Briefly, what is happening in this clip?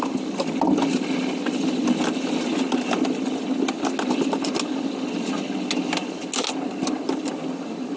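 Sounds of tidying a room: scattered rustling, clicks and knocks as bedding and belongings are handled and moved.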